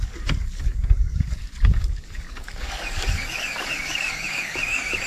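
Low rumble and a few knocks of handling on a small fishing boat, with water sounds. From about halfway in, a high, wavering whistle-like tone starts and keeps going.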